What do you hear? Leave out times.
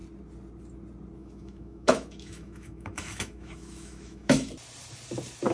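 A kitchen knife cutting eggplant on a plastic cutting board.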